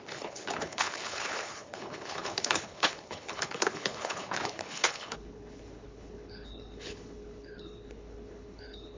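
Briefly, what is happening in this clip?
Plastic courier mailer and packaging crinkling and rustling with sharp crackles as a package is torn open and handled.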